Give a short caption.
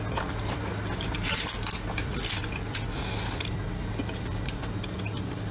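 Close-miked eating sounds: a person chewing braised food, with soft mouth sounds and a few sharp clicks.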